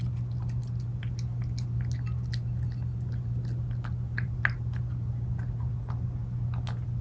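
A cat chewing food from a bowl: faint, irregular little crunches and clicks, with a sharper click about four and a half seconds in.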